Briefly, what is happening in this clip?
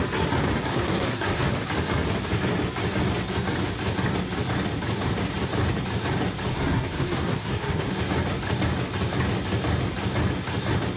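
Washing machine motor belt-driving a tumble dryer drum, starting up with two knocks.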